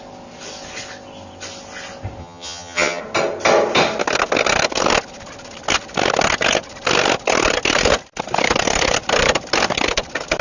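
Light-gauge steel frame pieces being handled and shifted, giving irregular rubbing, scraping and clattering. It starts about a third of the way in, after a quiet start with a faint steady hum.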